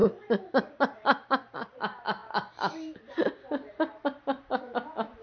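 A woman laughing: a long unbroken run of short chuckles, about four or five a second.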